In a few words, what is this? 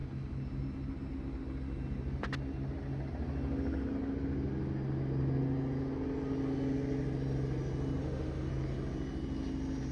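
engine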